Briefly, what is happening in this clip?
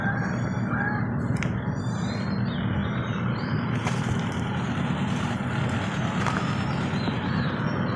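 Outdoor garden ambience: birds chirping and calling in short repeated series over a steady background hiss.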